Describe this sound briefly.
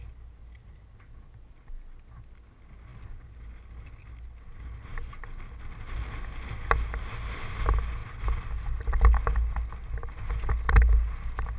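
Mountain bike running down a rocky trail, heard from a helmet-mounted camera: wind rumbling on the microphone, with a constant rattle of clicks and knocks from the bike over the stones.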